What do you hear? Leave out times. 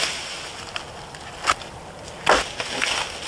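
Footsteps crunching through dry fallen leaves, with sharp cracks of dead wood as branches are gathered.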